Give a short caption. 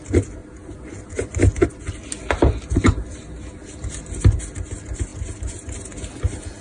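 Light clicks and metallic knocks of angle-grinder parts being handled as a nut is run onto the armature shaft in the aluminium gear housing.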